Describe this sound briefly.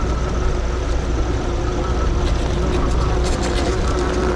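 RC rock crawler's electric motor and drivetrain whining steadily as it drives.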